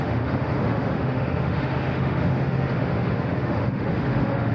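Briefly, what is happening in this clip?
Steady drone of running engines, an even mechanical hum with no clear revving or pauses.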